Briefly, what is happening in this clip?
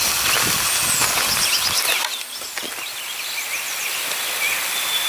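Footsteps on a gravel road, with a few short high bird chirps.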